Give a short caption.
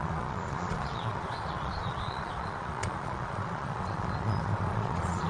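Steady outdoor background noise.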